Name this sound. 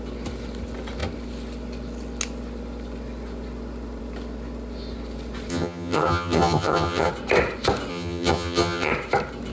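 knife chopping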